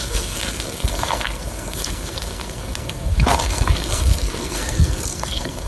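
Small water sounds, light trickling and splashing, with scattered light knocks and handling noises; one louder knock about three and a half seconds in.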